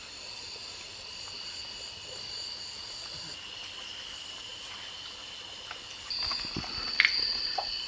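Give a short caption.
Night insect chorus.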